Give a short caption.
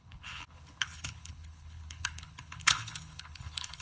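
Hands handling a plastic coolant reservoir: scattered rustling, scraping and clicking.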